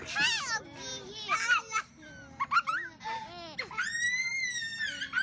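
Young girls' high voices in excited play: quick calls and squeals, then one long high squeal near the end.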